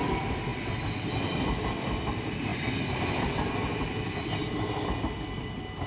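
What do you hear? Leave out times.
NS VIRM double-deck electric train passing over a level crossing.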